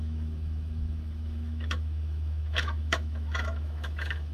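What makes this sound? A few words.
stepladder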